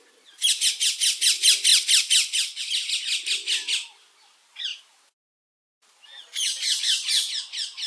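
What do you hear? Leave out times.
Rose-ringed parakeet calling.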